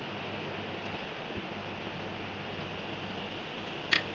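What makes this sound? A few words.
screwdriver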